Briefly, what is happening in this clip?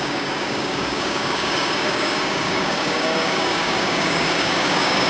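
Class 754 'Nurek' diesel-electric locomotive pulling a passenger train away and passing close.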